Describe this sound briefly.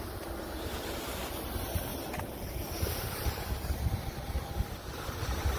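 Wind buffeting the microphone, a steady rushing noise with uneven low rumbles.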